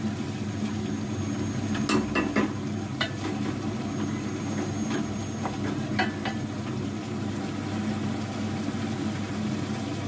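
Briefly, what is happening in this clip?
Beef and tomato frying in a metal pot on a gas stove, stirred with a spoon that knocks against the pot a few times.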